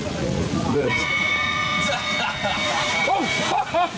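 A small toy trumpet blown in one long, steady, high note, starting about a second in and held for nearly three seconds, over the rumble of a moving train.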